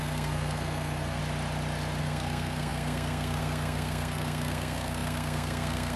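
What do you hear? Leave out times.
Stick welding on steel rail.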